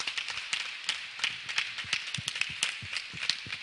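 Rapid, irregular light clicks and taps over a faint hiss.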